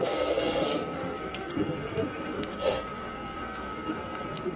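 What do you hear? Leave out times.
Scuba diver breathing underwater through a regulator.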